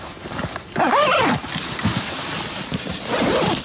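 An animal calls twice, two short calls that rise and fall in pitch, the first about a second in and the second, lower one near the end. Between them come faint rustling and handling sounds as a side compartment of a camera backpack is opened.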